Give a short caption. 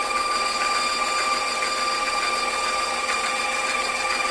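Electric stand mixer running at a steady speed, its motor giving a constant whine as the wire whip beats butter and sugar in a stainless steel bowl. The butter and sugar are being creamed.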